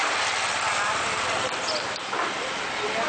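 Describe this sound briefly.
Street ambience: indistinct voices mixed with the steady noise of road traffic.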